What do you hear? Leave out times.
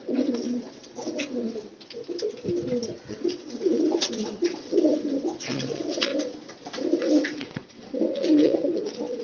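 Several domestic Qasuri pigeons cooing over one another without a break, with a few short scratchy rustles in between.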